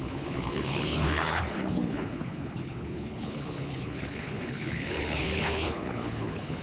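Motocross dirt bikes' engines revving hard as the bikes race over the track. Two bikes come through louder, about a second in and again around five to six seconds in, their engine pitch sweeping down as they go past.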